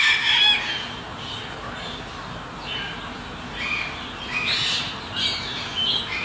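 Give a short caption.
Birds calling, with many short high chirps throughout.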